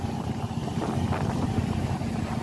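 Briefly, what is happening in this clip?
Steady low hum of a fishing boat's engine, with wind buffeting the microphone and scattered knocks and clicks from the boat and tackle.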